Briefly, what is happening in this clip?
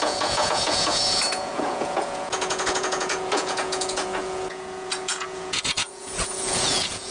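Woodworking tool noise: many sharp knocks and clicks.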